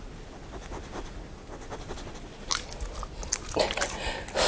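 Samoyed sniffing at a cheese string, then from about two and a half seconds in biting and chewing it, with a run of sharp wet mouth clicks.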